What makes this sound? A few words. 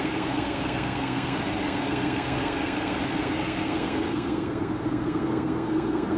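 car engine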